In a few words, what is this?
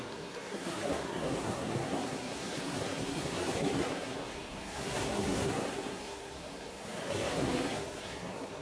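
sea waves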